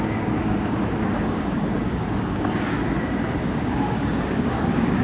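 Steady rushing background noise of a large, near-empty indoor mall concourse, even throughout with no distinct events.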